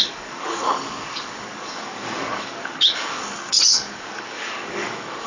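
Barn swallows giving short, high chirps: one just after the start, one about two and a half seconds in, then a quick pair about a second later.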